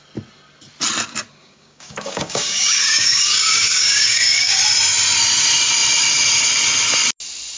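A few light clicks of washable vacuum filters being handled in a stainless steel sink. About two seconds in, tap water starts running hard onto the foam filters, a steady rushing splash with faint rising tones in it, as the filters are washed out. The rush cuts off suddenly near the end.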